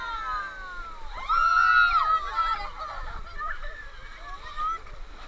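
Raft riders shrieking and whooping in several high, gliding cries, in bursts near the start, about one to two and a half seconds in, and again at the end, over the low rush of churning rapids water.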